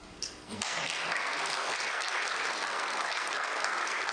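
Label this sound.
audience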